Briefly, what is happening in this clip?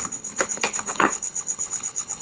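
A cricket chirps steadily in a fast, high-pitched pulse throughout. Sharp clicks and crackles come at irregular moments as the radio's circuit board and wiring are handled.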